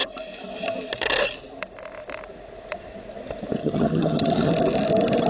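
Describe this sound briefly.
Scuba breathing through a regulator, heard underwater: short hissing inhalations alternate with longer rushes of exhaled bubbles, several breaths in a row.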